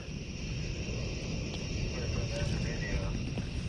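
Steady chorus of night-singing insects with a low rumble beneath it.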